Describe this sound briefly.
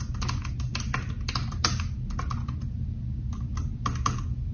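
Typing on a Bluetooth computer keyboard: a steady run of key clicks at an uneven pace.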